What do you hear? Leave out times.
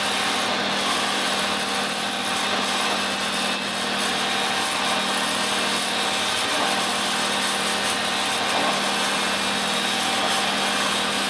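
Metal lathe cutting aluminium bar stock: the lathe runs steadily with a constant hum while the tool takes a continuous cut, a noisy scraping sound over it.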